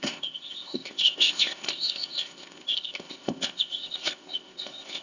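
A brood of baby chicks peeping: a steady stream of short, high cheeps from many chicks at once, with scattered sharp clicks among them.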